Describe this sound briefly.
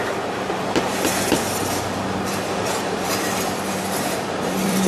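Steel scriber scratching a marking line into 0.3 mm brass sheet along a steel ruler, in short repeated strokes.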